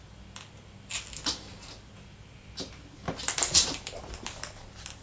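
A cat batting a Christmas tree ornament across a laminate floor: scattered light clicks and scrapes from the skittering toy and the cat's scampering paws, busiest about three to three and a half seconds in.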